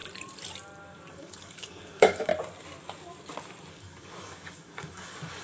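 Hands rubbing and squeezing oiled semolina in a plastic bowl: a soft gritty rustling with scattered light clicks, and one sharp knock a little after one and a half seconds in.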